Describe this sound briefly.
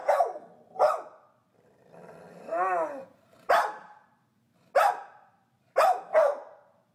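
Staffordshire bull terrier demand-barking: about a dozen sharp barks, some in quick pairs. Between them come longer grumbling vocal sounds with a wavering, warbling pitch.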